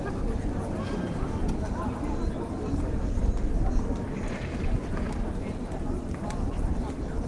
Grajski trg, Maribor, Slovenia - corners for one minute
one minute for this corner - grajski trg, hotel orel, entrance on the left side